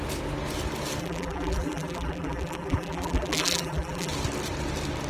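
Soft handling noises of slime and its plastic container, with faint clicks and a brief louder rustle about three and a half seconds in, over a steady low hum.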